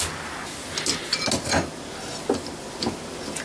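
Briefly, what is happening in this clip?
F-clamp being fitted and screwed tight on a glued-up walnut block.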